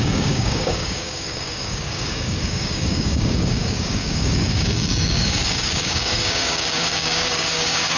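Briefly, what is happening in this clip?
Quadcopter's motors and propellers running as it flies in low and lands, with a steady high whine over the propeller noise.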